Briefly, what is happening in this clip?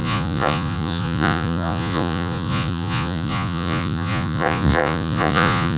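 Small pine-sap and charcoal fire starter burning with a soft sizzle and scattered crackles and pops.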